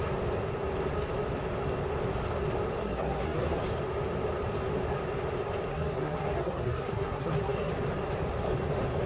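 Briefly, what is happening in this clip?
New Shuttle rubber-tyred automated guideway car running along its concrete guideway, heard from inside at the front.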